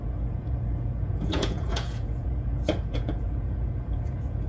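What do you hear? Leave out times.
Light clicks and knocks of a small articulated plastic puzzle model being handled and set on a tabletop.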